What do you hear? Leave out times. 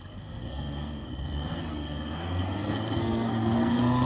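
Large RC Carbon Cub model plane's 3W-140B4 four-cylinder two-stroke petrol engine throttling up for the takeoff run.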